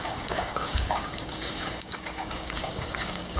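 Dogs eating from metal bowls on a tiled floor: irregular small clicks and clinks of muzzles and food against the bowls, with one sharper clink about halfway through.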